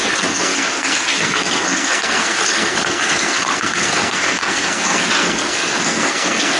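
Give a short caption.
Steady rain-like hiss with many small ticks and crackles scattered through it.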